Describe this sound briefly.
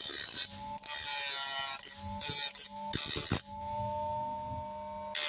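Small electric motor fitted with a green abrasive disc, whining as it spins and grinding a steel bar.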